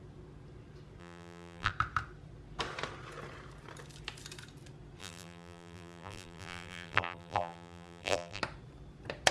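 Metal spoon clinking and scraping against a glass food-storage container, with a run of sharp clicks near the end as its plastic snap-on lid is pressed shut.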